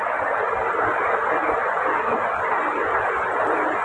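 Steady background hiss with no speech, even and unchanging throughout.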